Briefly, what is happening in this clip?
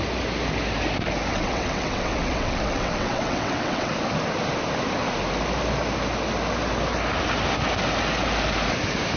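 Stream water rushing and splashing steadily over stones and a small rocky cascade.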